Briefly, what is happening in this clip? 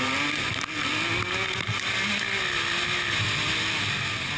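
Two-stroke Suzuki RM motocross bike's engine racing under load, its pitch climbing and dropping back again and again as the rider works the throttle and gears, heard from a camera on the bike with wind noise. Other bikes' engines are around it, with occasional sharp knocks from the track.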